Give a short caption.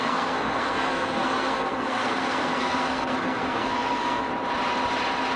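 Case 850B crawler dozer's diesel engine running steadily as the machine works a dirt pile, with a steady tone riding over the engine noise.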